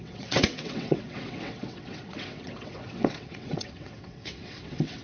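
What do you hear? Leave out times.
Lake water lapping and sloshing at a shingle shore, with scattered sharp knocks and clatters.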